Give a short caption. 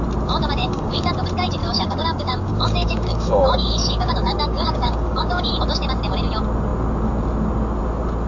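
Toyota Alphard's 2.4-litre engine heard through an exhaust with a straight pipe in place of the centre section, a steady low drone while driving.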